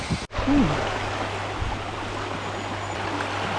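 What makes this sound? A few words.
river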